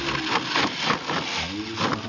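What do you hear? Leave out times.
Radio-controlled monster trucks' electric motors whining, rising and falling in pitch as they are throttled, with several sharp knocks from jumps and landings on gravel.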